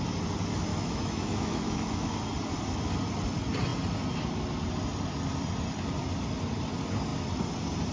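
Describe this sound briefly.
Heavy diesel engines of excavators and dump trucks at work, running steadily as a continuous low drone.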